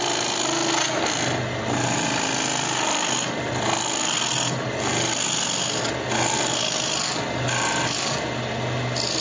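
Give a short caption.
Wood lathe running while a gouge cuts the inside of a spinning wooden bowl, a steady motor hum under a loud rasping, hissing cut as shavings tear off.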